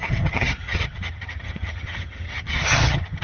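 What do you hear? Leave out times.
Irregular scuffs, scrapes and knocks of hands, boots and clothing against granite boulders and loose rock while scrambling, close to a body-worn camera. A low rumble of wind on the microphone runs underneath.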